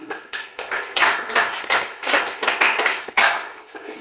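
A few people clapping in scattered, uneven claps rather than a steady round of applause, with the loudest clap near the end.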